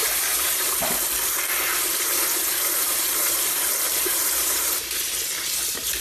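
Cold tap water running in a steady hiss onto cooked, diced nopales in a plastic colander, rinsing them; the flow stops about four and a half seconds in.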